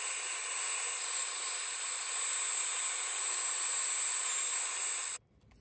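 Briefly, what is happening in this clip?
Handheld gas torch hissing as its flame heats a pierced brass plate.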